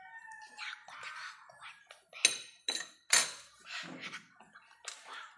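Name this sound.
rooster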